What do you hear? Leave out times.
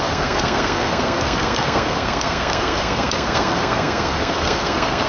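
Steady rain falling, a continuous hiss with scattered drops ticking through it.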